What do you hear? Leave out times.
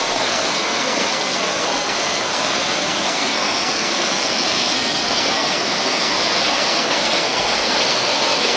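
Muddy flash-flood water rushing and churning down a gully in a steady, loud, unbroken rush.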